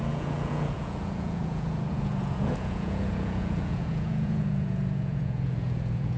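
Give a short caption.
Holden Commodore HDT VH Group 3's V8 engine heard from inside the cabin, running at steady part-throttle revs.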